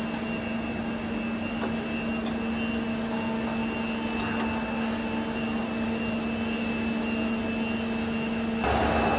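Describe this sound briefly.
Steady machine-shop hum of CNC milling machines running, with a low drone and a thin high whine.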